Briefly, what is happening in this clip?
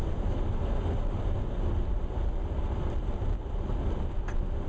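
Steady low rumble of a car's engine and tyres on an icy, snow-covered road, heard from inside the moving car.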